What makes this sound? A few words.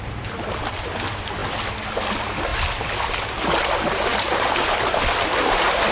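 stream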